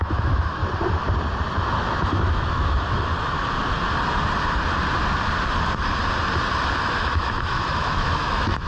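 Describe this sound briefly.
Heavy waterfall of a canyon stream swollen by rain, a steady rush of falling water.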